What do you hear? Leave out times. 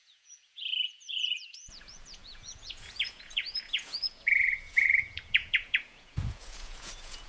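Several small songbirds chirping and singing, with many quick repeated notes and short trills.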